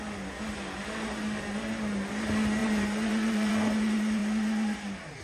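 BMW E30 3 Series car engine held at high, steady revs under load as the car climbs a steep muddy hill, growing louder as it comes closer. A little after four and a half seconds in, the revs drop away with a falling pitch.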